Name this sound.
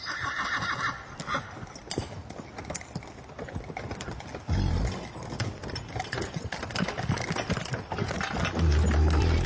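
horse and cart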